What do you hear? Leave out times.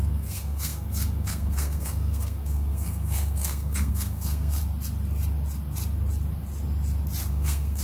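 Hands handling and rubbing a clay-and-foam craft doll: many quick light clicks and rustles, over a steady low hum.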